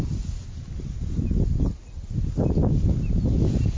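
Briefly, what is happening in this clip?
Wind rumbling on the phone's microphone, swelling and dropping, with rustling of grass and scattered light footsteps as the person walks along the creek bank.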